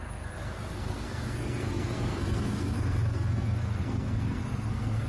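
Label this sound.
car engine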